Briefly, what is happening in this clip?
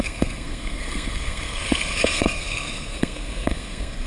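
Skis sliding and carving on packed snow, a steady hiss with wind rumbling on the moving action camera's microphone. A few sharp clicks cut through.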